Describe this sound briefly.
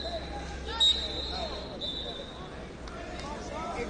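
Wrestling-hall ambience: wrestling shoes squeaking on the mats throughout, over general crowd chatter.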